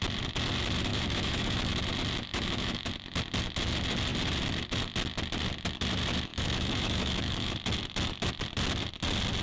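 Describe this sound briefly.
Dirt drag-racing motorcycle engine running loud and steady, the recording cutting out in brief gaps many times.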